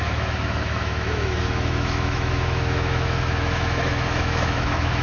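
A Jeep Wrangler Rubicon's engine runs steadily at low revs as it crawls slowly over boulders, a deep drone that sounds like a school bus.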